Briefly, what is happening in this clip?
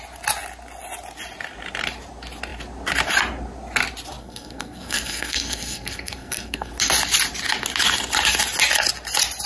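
Paper and plastic toy packaging being torn and unwrapped by hand.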